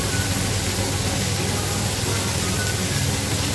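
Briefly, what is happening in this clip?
Shrimp sizzling in oil on a very hot cast-iron sizzling plate: a steady hiss.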